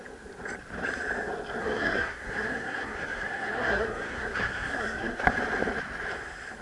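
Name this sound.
wind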